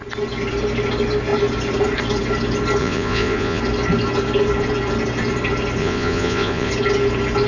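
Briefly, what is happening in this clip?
Aquarium water bubbling and trickling from the bubble column, over a steady low hum from the tank's equipment.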